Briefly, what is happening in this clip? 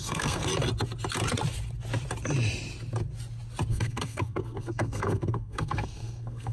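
Irregular plastic clicks and knocks.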